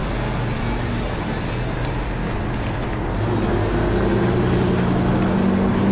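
City street traffic noise, with a motor vehicle's engine hum growing louder over the last few seconds.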